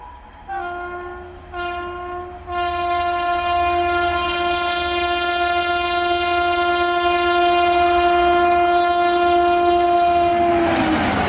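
Indian Railways electric locomotive sounding its horn as it approaches: two short toots, then one long steady blast that drops in pitch as the locomotive passes close by. The horn gives way to the rush and rattle of the passing coaches near the end.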